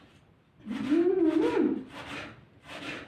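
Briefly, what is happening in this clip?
Knife dicing an onion on a wooden cutting board.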